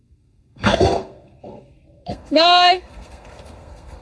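A large dog gives one short, loud bark about a second in. Later a person calls out once in a high, drawn-out voice.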